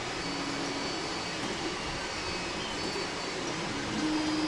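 Steady fan whir from a shelf of running Creality 3D printers, with brief steady whining tones that start and stop a few times, the loudest near the end.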